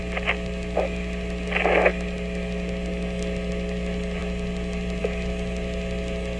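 Open Apollo lunar-surface radio channel between calls: a steady electrical hum and hiss with several faint constant tones, broken by a few short bursts of static in the first two seconds and a faint tick about five seconds in.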